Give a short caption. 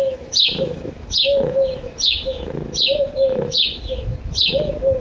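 Birdsong.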